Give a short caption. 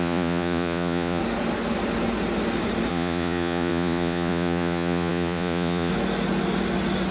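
Diesel engine of a Plasser & Theurer USP 5000 RT ballast regulator track machine running with a steady hum as the machine rolls slowly past on the rails.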